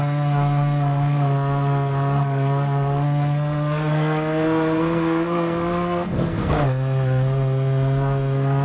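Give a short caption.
Ice-racing car's engine heard from inside the cabin, pulling hard at steady high revs with its pitch slowly climbing.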